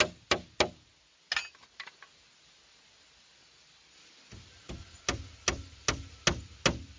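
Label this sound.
tool striking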